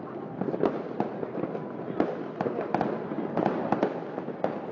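Aerial fireworks going off overhead: an irregular run of sharp bangs and pops, a few a second, the loudest about a second in and again around two, three and four seconds, over a dense noisy wash.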